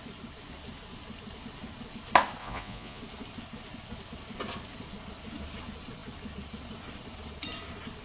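Shankarpali dough pieces deep-frying in hot oil in a kadai: a steady sizzle with a few sharp clicks, the loudest about two and a half seconds in. Near the end a metal spoon stirs the oil and the sizzle grows louder and hissier.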